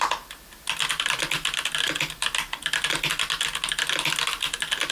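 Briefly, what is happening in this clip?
Continuous fast typing on a 60% mechanical keyboard with stock Kailh Box Brown tactile switches on an aluminum plate in an aluminum case, with GMK doubleshot ABS keycaps: a dense run of key clacks, broken by several short pauses.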